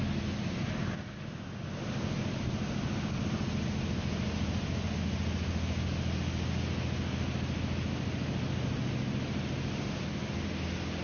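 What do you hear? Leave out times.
High-pressure water spray from a Washworld Razor touchless car wash arm hitting a pickup truck: a loud, steady hiss over a low, steady pump hum.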